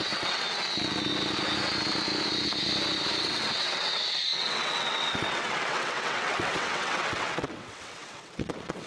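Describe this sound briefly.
Aerial fireworks display.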